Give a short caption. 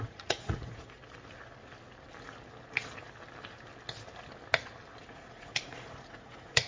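Wooden spatula stirring vegetables in an aluminium wok.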